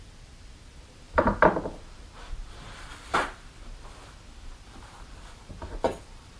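Handling noises on a wooden table: a short clatter of knocks about one and a half seconds in, a sharp knock near the middle and another near the end, with faint rubbing between, as a kitchen knife is set down by the sharpening stone.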